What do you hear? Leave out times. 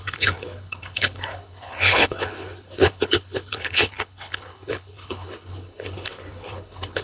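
Close-miked chewing of a mouthful of rice, spicy noodles and sautéed green papaya: irregular sharp clicks and crunches from the mouth, over a faint low hum.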